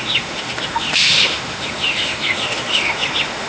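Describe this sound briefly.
A flock of white chickens clucking, with many short high chirps throughout and a few sharp clicks.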